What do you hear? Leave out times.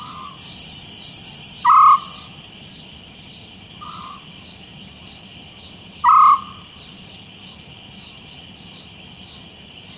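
African scops owl calling.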